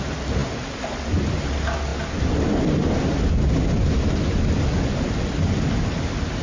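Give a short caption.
Steady rain with two long rolls of thunder.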